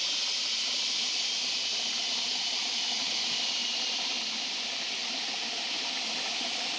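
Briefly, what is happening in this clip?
Steady rushing of flowing stream water, an even hiss that holds at one level throughout.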